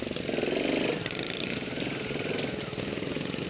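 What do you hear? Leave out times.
Off-road motorcycle engine running at low revs, its pitch rising and falling with the throttle.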